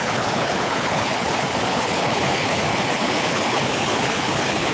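Swollen, muddy floodwater rushing steadily down a concrete-lined river canal after heavy rain, a continuous even wash of turbulent water.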